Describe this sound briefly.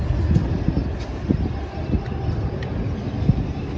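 Outdoor ambience: an uneven low rumble of traffic and wind on the microphone, swelling and easing, with a few faint knocks.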